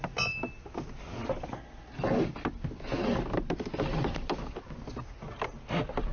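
Handling noise from a clear vinyl hose being fed into a plastic tote: scattered knocks, taps and rubbing of hose against plastic, with a short squeak near the start.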